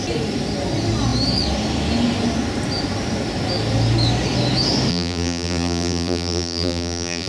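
Small birds twittering faintly: a quick, continual run of short high chirps, with a single sharp click near the end.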